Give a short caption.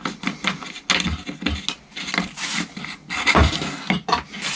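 Handling noises from working with tools and parts: scattered clicks, taps and rustles.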